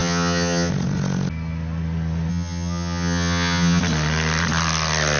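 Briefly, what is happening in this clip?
Off-road rally motorcycle engines running hard at high revs, the pitch rising and falling as the riders pass and change gear.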